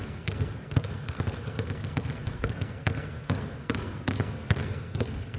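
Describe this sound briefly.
Basketballs being dribbled on a court floor.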